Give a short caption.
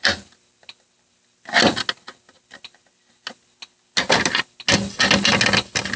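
Screwdriver tip working in the reset hole of a plastic fire alarm pull station to reset it. A few separate sharp clicks come first.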